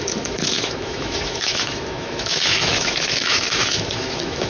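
Plastic protective film being peeled and rubbed off a ribbed hard-shell suitcase by hand. The noise comes in irregular short bursts, with a longer stretch about halfway through.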